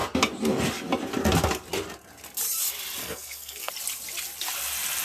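Water from a kitchen faucet running steadily into a stainless steel pot, starting about two seconds in. The pot of pork belly and aromatics is being filled with water for boiling.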